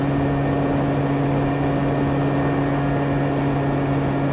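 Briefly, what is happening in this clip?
The electric motor and propeller of a HobbyKing Sky Eye model airplane running at steady cruise throttle, heard from the onboard camera as a loud, steady hum. Rushing air noise over the airframe sits under the hum.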